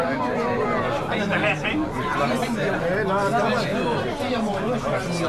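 Many men talking at once in a crowded room: overlapping chatter with no single voice standing out.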